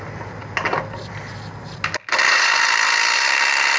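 Ryobi PSBID01 brushless compact impact driver hammering steadily on a truck lug nut torqued to 90 foot-pounds, working to break it free; the loud impacting starts a little past halfway and cuts off abruptly near the end. A few faint clicks come before it.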